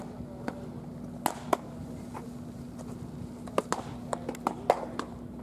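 Baseballs smacking into leather gloves during a warm-up game of catch: sharp, irregular pops, several in quick succession from about three and a half seconds in. A steady low hum runs underneath.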